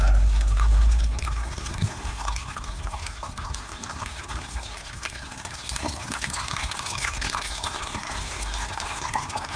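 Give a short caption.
Water trickling and splashing steadily as it pours from the spouts of a tiered terracotta pot fountain into the bowls below.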